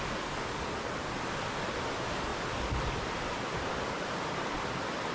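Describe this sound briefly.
Steady rushing of a flowing river.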